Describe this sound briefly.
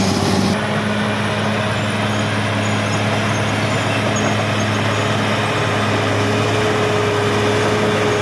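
Caterpillar D6R XL crawler dozer's diesel engine running steadily as it works.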